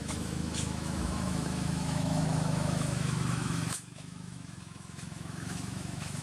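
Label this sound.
engine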